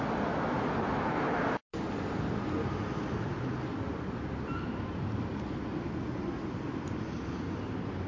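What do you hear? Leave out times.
Road traffic: cars driving by on a busy road.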